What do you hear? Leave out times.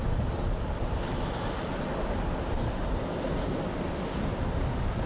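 Wind buffeting the microphone in a steady low rumble, over the rush of the open sea.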